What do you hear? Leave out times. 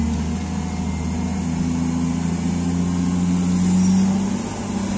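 Caterpillar 950 wheel loader's diesel engine working, revving up, holding and dropping back again and again as the machine loads and manoeuvres.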